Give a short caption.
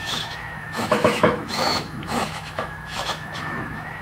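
Small hobby servo motors in a 3D-printed robot skull whirring in short irregular bursts as the jaw and tongue move, over a faint steady whine.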